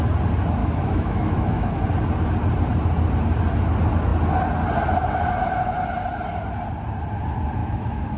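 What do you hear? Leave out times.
Interior of a P3010 light rail car running at speed between stations: a steady low rumble of the wheels on the track.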